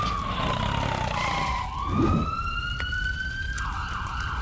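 Siren wailing: one tone slides down in pitch, sweeps back up and then holds, over a steady low rumble. A short, louder low burst comes about halfway through.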